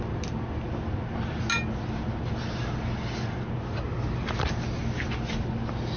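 Glass loaf pan clinking on the counter as a loaf of dough is set into it: a short ringing clink about one and a half seconds in, then a louder sharp knock a few seconds later, over a steady low hum.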